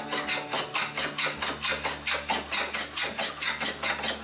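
A small hand-held block rubbed rapidly back and forth along the edge of a maple board, a rasping stroke about four or five times a second, abrading off dried furniture-factory glue.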